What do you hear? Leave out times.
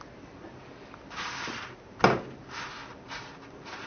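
A folded cloth rubbing and pressing a wheat paratha in a frying pan, with three sharp knocks.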